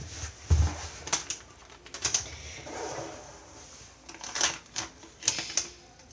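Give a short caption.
Thin wooden kebab skewers and tape being handled on a tabletop.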